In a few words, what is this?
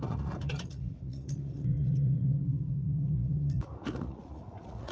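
ratchet wrench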